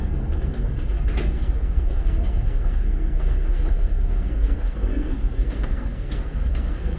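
Low, steady rumble of a subway train, heard from a station passageway, with a few faint footstep clicks on the tiled floor.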